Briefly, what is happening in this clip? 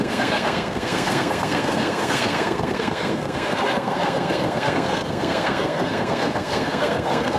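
Freight wagons rolling past close at hand: a loud, steady rush of steel wheels on the rails, with a rapid run of clicks as the bogies cross the rail joints.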